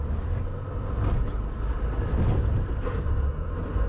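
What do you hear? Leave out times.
VW Touareg R crawling over a rough, rocky track: a steady low rumble from the drivetrain and tyres, broken by irregular knocks and thumps as the wheels and suspension hit stones and potholes.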